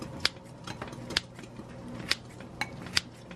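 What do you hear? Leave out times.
Home cooking sounds: ceramic bowls, a pan and utensils clinking and knocking many times.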